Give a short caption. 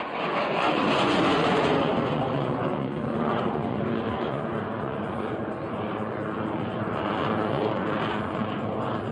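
Jet fighter flying a display pass overhead.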